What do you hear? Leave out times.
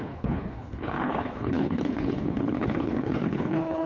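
Fireworks going off: dense, rapid crackling of firecrackers with repeated low booms swelling and easing.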